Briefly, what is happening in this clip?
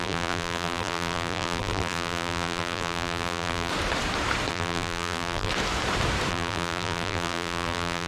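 Steady rain falling, with individual drops ticking sharply and irregularly close by.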